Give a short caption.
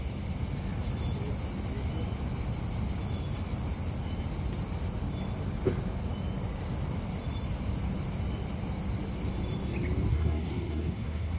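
Outdoor garden ambience: a steady high drone of insects over a low, even rumble.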